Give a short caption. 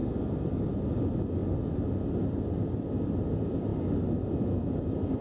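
Steady engine and airflow noise inside a jet airliner's cabin during the climb after takeoff: a low rumble with a faint steady whine above it.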